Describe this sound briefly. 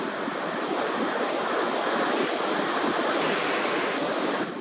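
Steady rushing noise.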